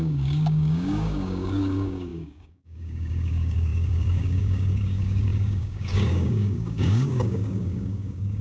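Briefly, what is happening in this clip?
Off-road Jeep engines running at crawling speed, revving up and down in spurts as they work over rock obstacles.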